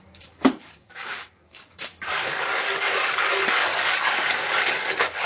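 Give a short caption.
Plastering float rubbing over freshly applied Reibeputz textured render on a wall, a continuous gritty scraping as the grain is worked into its texture.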